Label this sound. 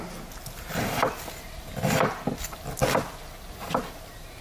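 knife chopping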